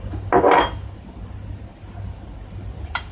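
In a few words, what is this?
glass and dishes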